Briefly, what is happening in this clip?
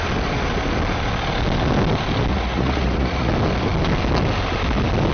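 Motorcycle engine running at road speed under heavy wind noise on the microphone, its note rising and falling faintly with the throttle.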